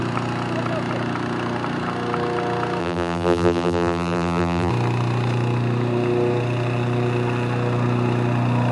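A small petrol engine, most likely a hot air balloon's inflator fan, running at a steady pitch. About three and a half seconds in, the balloon's propane burner gives a short blast that is louder than the engine.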